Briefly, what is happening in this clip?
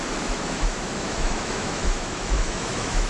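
A steady, even rushing noise.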